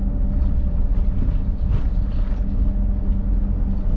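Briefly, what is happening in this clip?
Vehicle driving along a town street, heard from inside the cab: a steady low engine and road rumble with a faint whine.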